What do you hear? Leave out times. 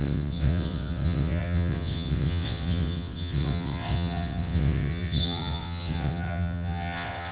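A basketball being dribbled on a hardwood gym floor during live play, under voices shouting and calling that echo through the hall.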